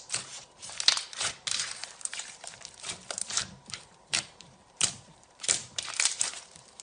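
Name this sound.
slime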